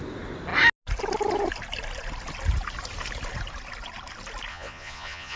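A great egret gives one short, loud, harsh croak about half a second in, cut off abruptly. Then comes water trickling and crackling with scattered small clicks.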